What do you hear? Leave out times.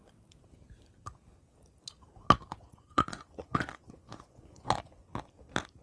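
Close-miked biting and chewing of dry white clay chunks.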